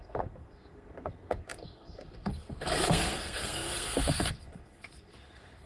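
Cordless drill backing a screw out of a robot mower's plastic chassis. The motor runs in one burst of about a second and a half near the middle, with light clicks of handling before and after.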